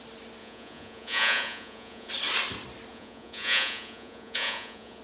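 Thin spaghetti being tossed and stirred with a utensil in a skillet of sauce: short scraping swishes about once a second.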